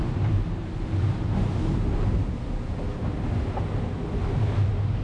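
Wind on the microphone and sea water rushing along the hulls of an Ocean Fifty racing trimaran sailing fast through rough water. A loud, steady, low rushing noise.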